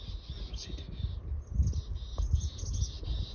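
Small birds chirping in repeated high, stuttering twitters, over a low uneven buffeting rumble on the microphone that is loudest about halfway through.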